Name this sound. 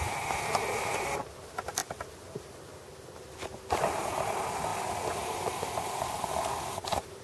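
zoom motor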